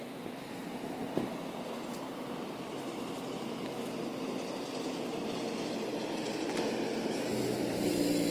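Road traffic noise that slowly grows louder as a lorry approaches; its engine's hum comes through near the end.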